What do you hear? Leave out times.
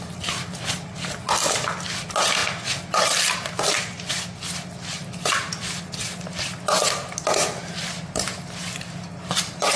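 A metal utensil clinks and scrapes against a metal bowl as shredded green mango salad is tossed and mixed.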